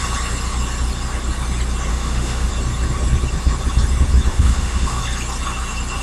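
Tap water running steadily into a sink, a low rumble with an even hiss over it.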